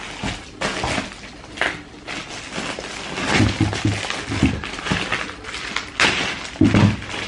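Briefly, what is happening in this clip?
Handling noises from a cardboard shoebox and trainers: scattered rustles and taps.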